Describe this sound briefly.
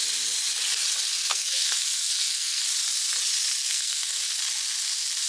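Sausages sizzling in a stainless frying pan over a gas-canister camp stove: a steady, loud frying hiss with a few sharp pops of spitting fat.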